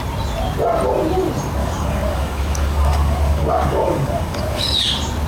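Birds calling: low, repeated cooing calls, two of them louder, and a brief high call near the end, over a steady low hum.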